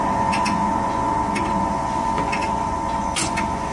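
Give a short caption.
Tubular chime bells of a 1978 Ridgeway limited edition grandfather clock ringing on and slowly fading, with a few sharp clicks, while the minute hand is turned by hand.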